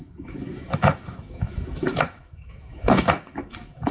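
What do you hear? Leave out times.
Kitchen knife chopping a red onion on a wooden cutting board.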